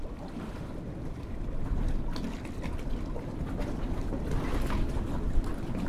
Soundscapes > Nature
Resonant sea wash sound in a small cove with a small sea arch. Some of the sounds produced are like soft sighs from some kind of creature. TASCAM DR05X